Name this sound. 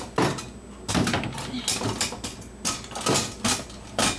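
knocks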